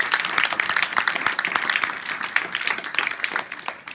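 Audience applauding, a dense patter of hand claps that thins out and stops near the end.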